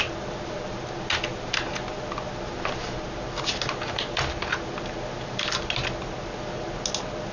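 Computer keyboard keys and mouse buttons clicking as shortcuts are pressed: scattered single clicks and short runs of two or three, over a faint steady hum.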